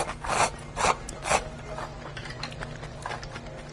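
Someone slurping hot kalguksu noodle soup in four or five quick, noisy pulls during the first second and a half. After that there are only a few light clicks over a steady room hum.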